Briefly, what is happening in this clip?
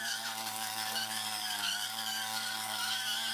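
Yamaha minibike engine held at high revs while its rear tyre spins against a wooden plank in a burnout. The note stays steady for most of the time.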